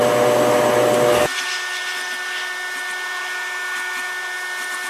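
Industrial sewing machine running as armhole tape is stitched onto mink fur. There is a steady motor whine over a light hiss, and it shifts to higher tones about one and a half seconds in.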